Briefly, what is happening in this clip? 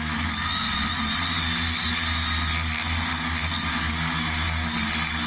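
Quadcopter's electric motors and propellers buzzing steadily, close to the on-board camera, as the craft hovers; the pitch wavers slightly now and then.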